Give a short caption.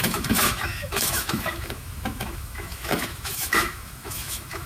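Scattered light taps and rustles of a cat batting at a motorized cat toy, whose wand moves under a fabric cover, over a faint low hum.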